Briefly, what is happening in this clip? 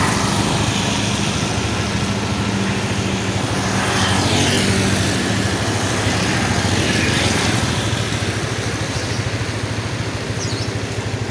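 Street traffic.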